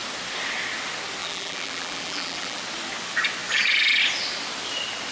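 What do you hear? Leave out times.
Small birds chirping and calling, with many short, scattered notes over a steady background hiss.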